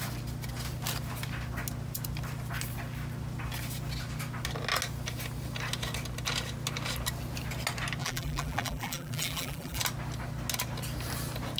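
Scattered light clicks and taps of hard plastic parts being handled and fitted together by hand, with a small screw being driven into the plastic; a steady low hum underneath.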